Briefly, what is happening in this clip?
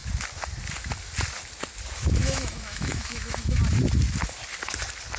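Footsteps walking and running along a dirt path through tall grass: a string of short, light steps and rustles.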